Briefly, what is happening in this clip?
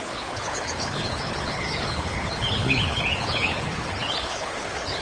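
Outdoor ambience: small birds chirping in short runs of rapid high notes, several times, over a steady low background rumble.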